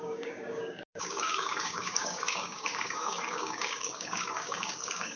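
Chicken curry boiling in its thin gravy in a kadai: a steady crackly bubbling and sizzling that starts after a short break about half a second in.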